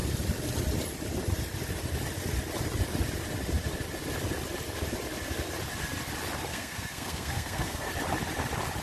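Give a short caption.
Motor vehicle engine and road rumble heard while driving along a road: a steady, continuous running sound with no sharp events.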